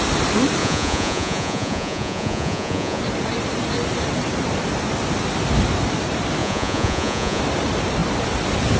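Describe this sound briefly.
Steady rush of a cascading mountain creek and waterfall, with a few low thumps.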